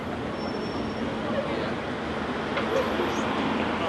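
Steady street traffic noise, with low, indistinct voices from a small group talking close by.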